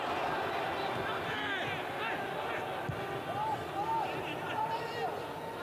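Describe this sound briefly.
Pitch-side sound of a football match in an empty stadium: distant shouts from players on the pitch over a low steady background, with no crowd noise.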